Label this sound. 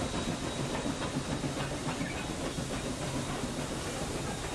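steam train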